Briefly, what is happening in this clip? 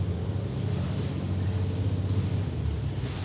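Cabin noise of an Alexander Dennis Enviro500 double-decker bus under way: a steady low rumble from the engine, drivetrain and road, with a few light rattles from the cabin fittings.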